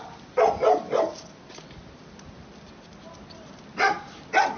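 A dog barking: a run of about four quick barks at the start, then another run of about four barks from about four seconds in.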